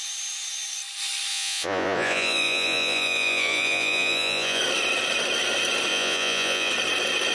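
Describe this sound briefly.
Metal lathe running and turning a brass bar with a carbide insert tool, the cut giving a high whine over the hum of the machine.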